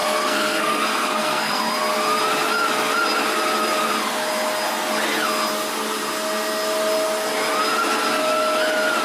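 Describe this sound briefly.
Shark Rotator Powered Lift-Away upright vacuum cleaner running while pushed over carpet. Its motor gives a steady whine.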